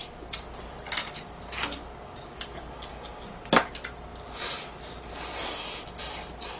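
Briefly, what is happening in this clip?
Eating cup ramen: chopsticks and a spoon clicking and tapping against a bowl and plastic containers.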